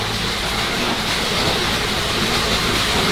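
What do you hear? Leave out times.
Steady, even rush of running water at a fish-cleaning table, likely from the station's hose or tap, holding level throughout with a hissing edge.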